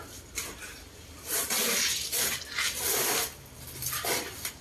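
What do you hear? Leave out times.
Packing noises: a woven plastic sack rustling and scraping in several short bursts as it is handled and tied.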